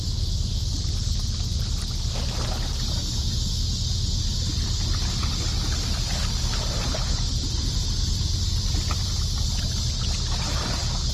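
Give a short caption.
Steady riverbank ambience: a constant low rumble under a steady high hiss, with no distinct events.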